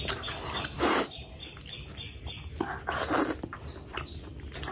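Close-miked mouth sounds of a person eating curry and rice by hand: wet chewing and lip smacks in irregular bursts, the loudest about a second in and near the end, over a steady low hum.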